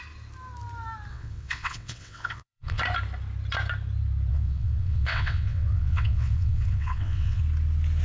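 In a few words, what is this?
wooden blocks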